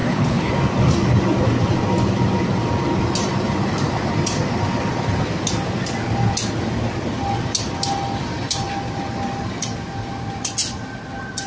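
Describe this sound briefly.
A pair of General Electric diesel-electric locomotives, CC 206 and CC 201, running light together.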